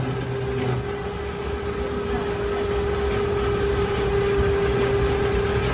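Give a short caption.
Metal lathe running while cutting a flanged steel workpiece: a steady machine hum with a constant high ringing tone, growing gradually louder.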